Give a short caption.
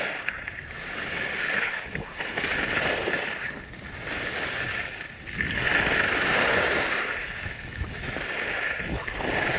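Skis carving turns on packed snow.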